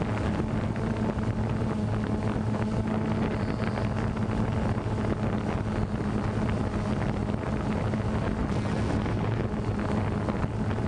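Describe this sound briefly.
DJI Phantom 2 quadcopter's motors and propellers giving a steady, even-pitched hum, with wind rushing over the onboard GoPro's microphone.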